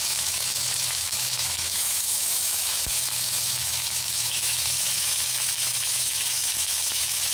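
Pieces of fried pomfret and tomato-onion masala sizzling in hot oil in a kadai: a steady hiss full of small crackles, with one sharp tick about three seconds in as the fish pieces are set down.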